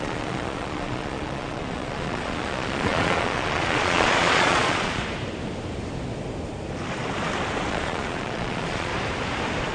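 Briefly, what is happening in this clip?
Gentle surf: small waves breaking and washing up a sandy beach.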